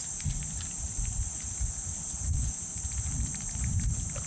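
Insects droning steadily at a high pitch, over a low uneven rumble and a few faint clicks.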